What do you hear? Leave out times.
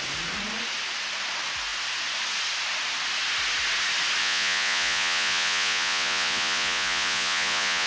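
Stoke Space Hopper 2 test vehicle's rocket engine firing through a hop.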